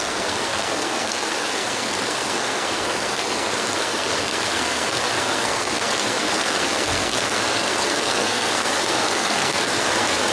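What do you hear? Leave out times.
Stream water flowing over rocks.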